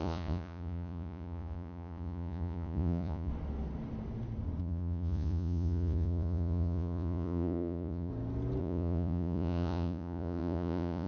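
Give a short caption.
BMW M car's engine and exhaust heard from inside the cabin, accelerating hard through the gears: the revs climb and fall back at each shift, several times over.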